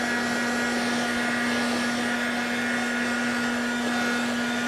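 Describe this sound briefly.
Handheld electric dryer running steadily, a motor hum with rushing air, blowing over wet acrylic paint to dry it.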